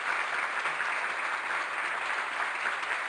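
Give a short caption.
Crowd applause, a dense steady clapping that holds at an even level.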